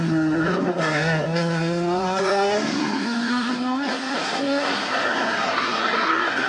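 Porsche Cayman rally car's flat-six engine at full throttle as the car passes and pulls away. The engine note drops at first, then climbs steadily through the gears, with upshifts about halfway through and near the end.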